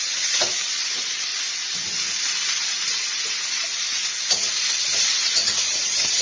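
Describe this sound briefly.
Parboiled beef, carrots, daikon and onion sizzling in a steel wok over a gas flame while being stir-fried with a metal spatula, which scrapes and clicks against the pan now and then.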